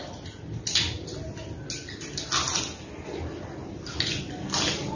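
People eating by hand: wet chewing and lip smacks, heard as a handful of short, scattered smacking clicks over a quiet background.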